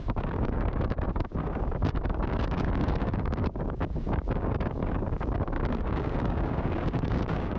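Wind buffeting the microphone on the open deck of a cruise ship: a continuous low rushing roar with irregular gusty thumps.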